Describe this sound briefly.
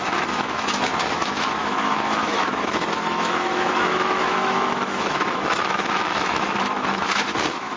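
Subaru Impreza rally car's turbocharged flat-four engine running hard under load as heard inside the cabin, the pitch shifting with gear changes, over loud road noise. Many sharp clicks and knocks run through it.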